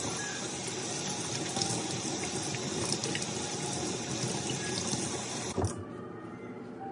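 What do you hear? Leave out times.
Kitchen tap running into a stainless steel sink while hands are rinsed under the stream.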